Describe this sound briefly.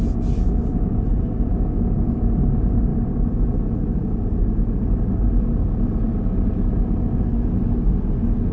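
Car driving along a city street, heard from inside: a steady low rumble of engine and road noise.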